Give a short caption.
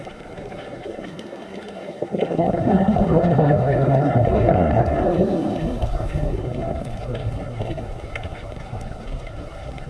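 Underwater ambience.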